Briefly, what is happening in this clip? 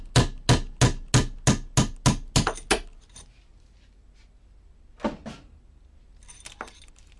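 Hammer striking a steel drift set in a cylinder head's valve guide bore, driving the valve guide.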